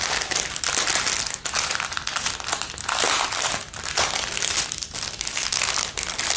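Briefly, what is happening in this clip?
Clear plastic bags crinkling and rustling as they are handled and opened, in uneven bursts with many small crackles.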